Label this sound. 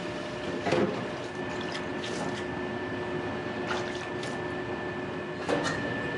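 water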